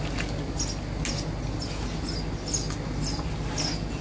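Silicone spatula stirring raw chicken, onion and tomato with spices in a nonstick pan that is not yet on the flame: soft, scattered scrapes and clicks with no sizzle, one sharper click a little over a second in, over a low steady hum.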